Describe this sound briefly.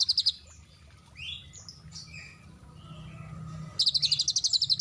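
Mixed songbird calls from a combined recording of cililin, cucak cungkok, kapas tembak and cucak jenggot.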